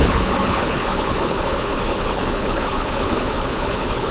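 Steady rushing noise inside a Tobu 10000-series commuter train car as it runs between stations, with the car's air conditioning running. A short thump comes right at the start.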